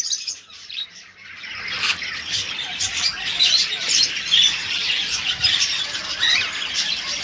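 A sharp click, then a busy chorus of caged pet birds chirping and squawking over one another, growing fuller about one and a half seconds in.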